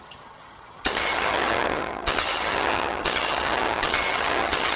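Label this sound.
rifle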